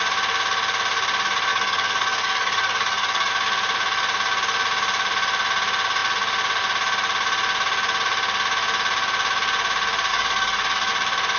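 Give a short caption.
Film projector running: a steady mechanical whirr with constant high whining tones and a low hum, unchanging throughout.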